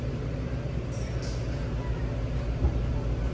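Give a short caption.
Inside a WMATA 7000-series Metrorail car running between stations: a steady low rumble of the train in motion on the track.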